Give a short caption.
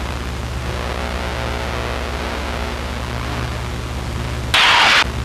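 Steady hissing drone of a Luscombe 8A's Continental A65 engine in flight, heard through the headset intercom.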